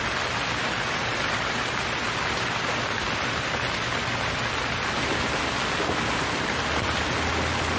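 Wood fire burning: a steady hiss with a few faint crackles, the loudest about 5.5 and 6.5 seconds in.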